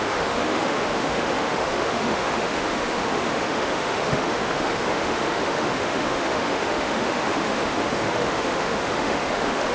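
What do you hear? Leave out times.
Small mountain trout stream flowing: a steady, even rush of running water.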